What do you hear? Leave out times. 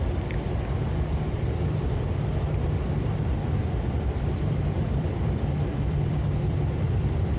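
A car engine running at idle: a steady low rumble.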